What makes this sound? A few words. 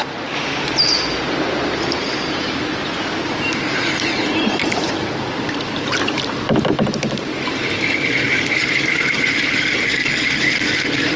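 fishing reel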